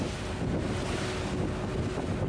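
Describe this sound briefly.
Wind buffeting the microphone and choppy water splashing around a small boat under way. Underneath is a steady motor hum with an unchanging tone.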